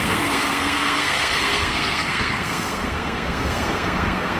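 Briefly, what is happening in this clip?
Ambulance van driving past at speed.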